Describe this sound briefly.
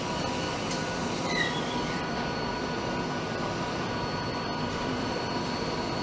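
Steady car-factory machinery noise.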